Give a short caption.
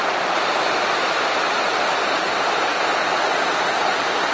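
Steady, even rush of a tall waterfall in full, fast flow, cutting in abruptly a moment in.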